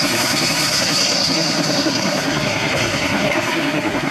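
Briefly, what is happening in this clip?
A small engine idling steadily in the background with a regular pulsing beat.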